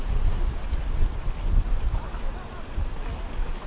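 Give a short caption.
Strong, gusty wind buffeting the microphone in a low rumble, over the wash of choppy water.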